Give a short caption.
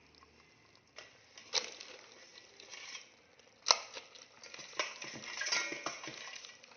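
A metal spoon stirring brine full of garlic cloves and chillies in a bowl.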